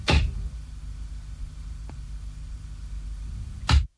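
Two loud, sharp knocks about three and a half seconds apart over a low steady hum, with a faint tick between them.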